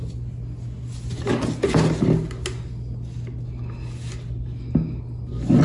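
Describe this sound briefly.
Handling noise of gloved hands working at a plastic sink drain trap.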